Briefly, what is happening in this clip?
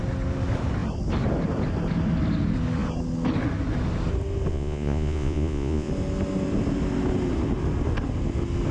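Sport motorcycle riding at freeway speed, its engine note shifting up and down under wind rush on the helmet-mounted microphone.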